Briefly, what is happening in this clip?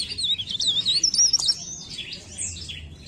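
Cikrak daun (mountain leaf warbler) singing.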